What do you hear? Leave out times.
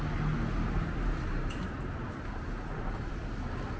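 Street traffic.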